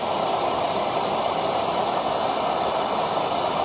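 Handheld gas torch flame burning steadily with a loud, even rushing noise, starting suddenly as it is lit.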